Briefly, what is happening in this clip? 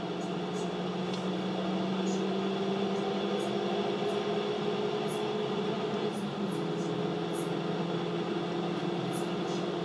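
Racing car engine from onboard lap footage, played back through computer speakers and picked up by a camera.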